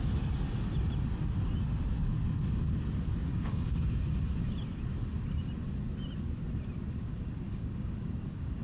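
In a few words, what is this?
thunder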